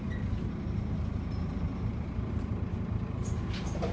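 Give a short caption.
Scania OmniCity double-decker bus's diesel engine running at a steady idle, heard from inside the passenger saloon.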